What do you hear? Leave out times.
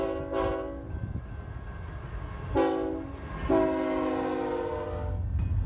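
A locomotive air horn sounds a chord in several blasts: a long one, a run of short ones.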